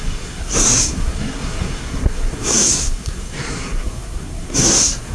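A person's breathing close to the microphone: a short, hissing breath about every two seconds. Under it is a low rumble of wind on the microphone, and there is one sharp click a little past two seconds in.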